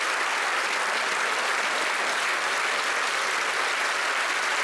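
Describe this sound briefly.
Large audience applauding steadily and at length, a dense, even clapping sustained for the whole stretch.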